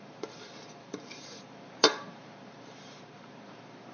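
Spatula scraping thick nut filling out of a stainless steel mixing bowl, with two light clicks and then one sharp metallic knock with a short ring about two seconds in.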